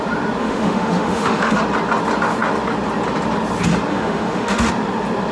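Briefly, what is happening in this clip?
Refrigerator door opened and things handled inside it.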